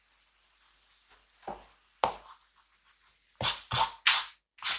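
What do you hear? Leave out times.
Drawing strokes on paper.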